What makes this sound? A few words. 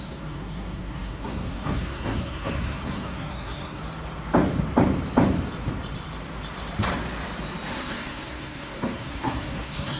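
roof knocking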